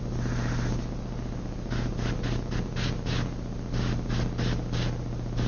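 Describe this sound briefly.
Bottle-fed airbrush spraying yellow paint in many short hissing spurts as the trigger is pressed and released.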